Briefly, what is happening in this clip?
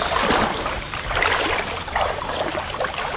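Water sloshing and splashing around a person's legs as he wades in a shallow river.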